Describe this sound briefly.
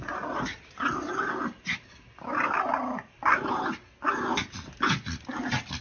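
A small dog growling in a series of short, irregular bursts.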